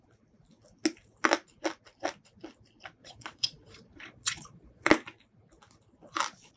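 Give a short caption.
Close-miked chewing of a mouthful of spiced shrimp curry and rice.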